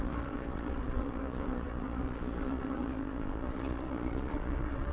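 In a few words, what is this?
e-bike motor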